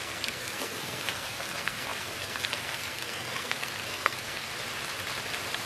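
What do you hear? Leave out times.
Steady rain falling, an even hiss with scattered small drip ticks.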